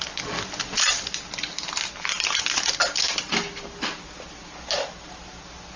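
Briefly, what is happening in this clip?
Plastic wrapper of a Binz chocolate-coated biscuit crinkling and tearing as it is opened.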